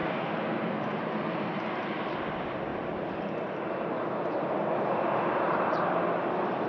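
Jet engines of an Airbus A319 airliner on its landing roll, a steady rushing roar that eases over the first few seconds and swells again about five to six seconds in.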